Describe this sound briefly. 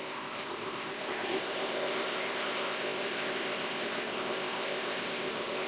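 Motorboat under way at speed.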